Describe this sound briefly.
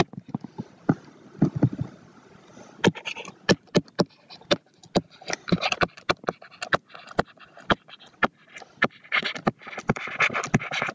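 Stylus tapping and clicking on a tablet screen during handwriting.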